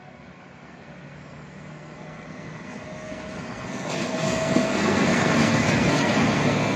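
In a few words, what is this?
train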